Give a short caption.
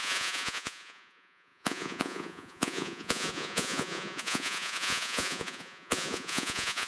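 Evolution Snowstorm 2.0 compound fireworks cake firing shot after shot.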